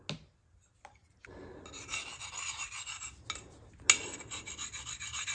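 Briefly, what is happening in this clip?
Small handheld Japanese whetstone rubbed quickly back and forth along the steel of a bench chisel, a rapid scraping as the edge is sharpened.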